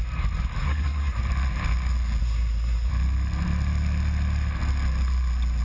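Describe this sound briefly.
Kawasaki Teryx side-by-side's V-twin engine running under load on sand, its pitch rising and falling as the throttle changes over the dunes, with a steady rush of wind and driving noise over it.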